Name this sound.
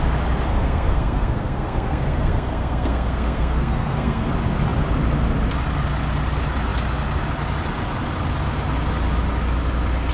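semi trailer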